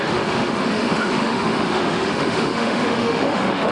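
A moving passenger train with its door left open: a loud, steady rush of wind and running noise through the open doorway.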